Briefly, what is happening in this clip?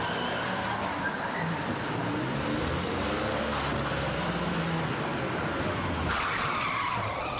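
Police cars and a van driving in fast and pulling up hard, engines revving with tyres squealing.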